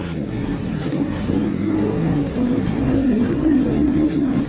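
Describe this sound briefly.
Two-stroke off-road motorcycle engine, a GasGas EX300, being ridden hard: the engine note rises and falls continually as the throttle is opened and rolled off.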